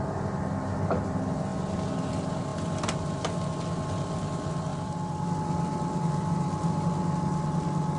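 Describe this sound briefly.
Steady hum of a Toshiba microwave convection oven's fan running, with a thin steady tone over it and a few faint ticks, just after baking.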